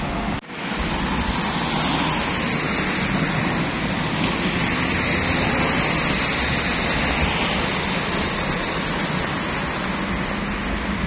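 Steady rushing noise of city street traffic, an even wash with no distinct events; it drops out briefly about half a second in.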